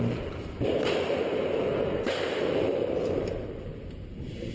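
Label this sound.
gunshot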